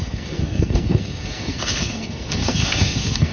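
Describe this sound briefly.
Rummaging through a bin of discarded produce with gloved hands: rustling of plastic bags and foam fruit sleeves, with irregular soft knocks and clicks as fruit is moved about.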